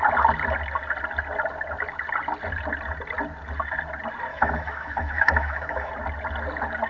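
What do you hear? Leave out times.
Lake water sloshing and gurgling steadily against the side of a moving wooden boat's hull, heard close to the waterline, over a constant low rumble, with a few faint clicks here and there.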